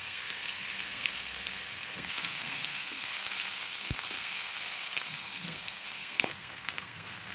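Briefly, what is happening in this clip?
Chopped onions sizzling steadily as they fry in oil in a nonstick kadai, with a slotted wooden spatula scraping and tapping against the pan as they are stirred now and then.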